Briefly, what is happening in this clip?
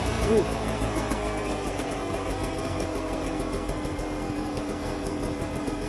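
Two-stroke Beta 300 enduro dirt bike engine, blipped again and again, its pitch rising and falling in short revs as it is worked up rock ledges at low speed.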